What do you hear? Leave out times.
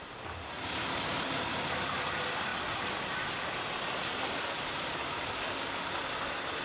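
Land Rover Discovery SUV's engine running a few metres ahead in a narrow lane.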